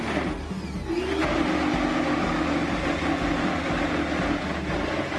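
Countertop blender motor running at high speed, blending a thick tofu and aquafaba batter. Its pitch wavers in the first second or so, then holds steady until it cuts off suddenly at the very end.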